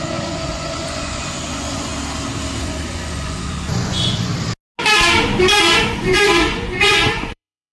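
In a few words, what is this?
bus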